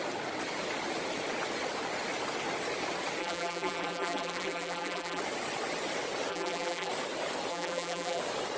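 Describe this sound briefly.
Shallow mountain stream rushing over granite boulders and small rapids: a steady, even rush of water.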